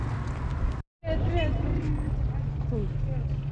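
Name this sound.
traffic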